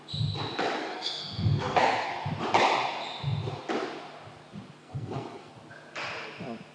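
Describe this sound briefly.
Squash rally on a glass-backed court.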